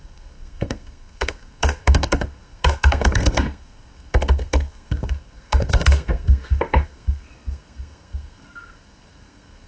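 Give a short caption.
Typing on a computer keyboard.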